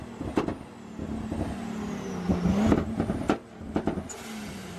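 A car engine running, its note dipping and rising, broken by four sharp bangs in two pairs, the bangs in each pair about half a second apart.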